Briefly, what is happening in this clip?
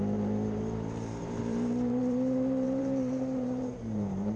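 A classic racing motorcycle engine of up to 500cc, heard onboard, running hard around a circuit. Its pitch climbs and falls with throttle and gear changes.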